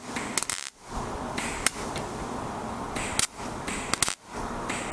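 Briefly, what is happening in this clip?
Millermatic 141 MIG welder tacking thin truck sheet metal: about ten short bursts of crackling arc with sharp pops, stopping and starting in quick succession. These are 'little taps', short tack pulses that fill a hole a bit at a time so the thin panel does not overheat and warp.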